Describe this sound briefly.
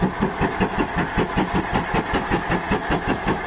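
GWR 42xx class 2-8-0 tank engine No 4247 hauling a goods train.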